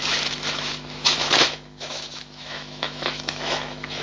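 Thin plastic packaging bag crinkling and rustling as a backpack is pulled out of it and handled, with one louder, sharper rustle about a second in.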